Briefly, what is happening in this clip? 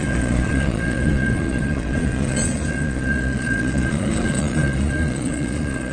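Intermodal container freight train's wagons rolling past at speed: a steady low rumble of wheels on rail, with a thin, steady high-pitched wheel squeal held throughout and a few brief louder swishes as wagons go by.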